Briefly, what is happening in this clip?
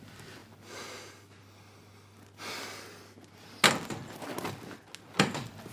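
Loaves of bread being set down on a wooden shop shelf.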